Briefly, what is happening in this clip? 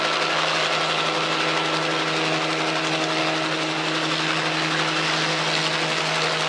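1966 Bell 47J2-A helicopter running: its six-cylinder Lycoming piston engine and main rotor make a steady, unbroken drone with a constant low hum.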